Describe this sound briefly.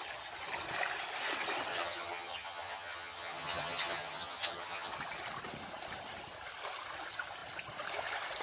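Fast-flowing floodwater running past a riverbank, a steady rush and trickle.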